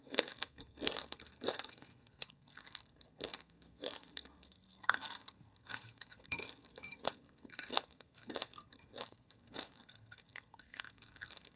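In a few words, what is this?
chewing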